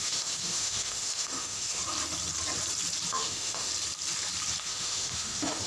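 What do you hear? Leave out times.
Chopped onions sizzling in hot oil in a metal kadai, stirred with a spatula that scrapes and knocks against the pan a few times.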